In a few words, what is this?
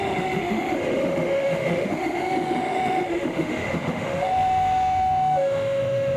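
level crossing alarm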